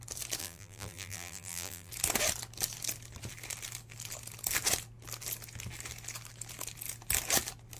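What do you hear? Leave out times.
Shiny trading-card pack wrappers (2017 Topps Chrome baseball packs) crinkling and tearing as packs are ripped open one after another, in many short crackly bursts over a steady low hum.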